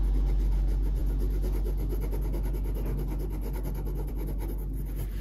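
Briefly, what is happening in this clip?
Felt-tip pen scribbling quickly back and forth on paper, colouring in an area.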